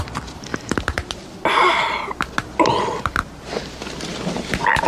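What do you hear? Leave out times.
A man snorting and sniffing, clearing his nose and throat in short bursts, among a scattering of sharp clicks.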